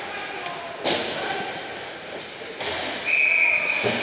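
Ice hockey game on the rink: a sharp crack about a second in, then a short, high, steady whistle blast a little after three seconds in, over voices in the rink.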